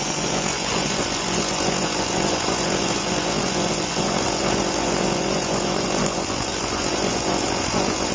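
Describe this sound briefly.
Ultrasonic cleaning tank running: a steady, loud buzzing hiss from the transducers and the cavitating water, with several steady tones held throughout.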